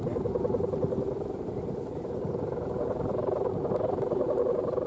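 Humming bow (guangan) on a Balinese bebean kite droning steadily in the wind, its pitch pulsing and wavering slightly, over a low rumble.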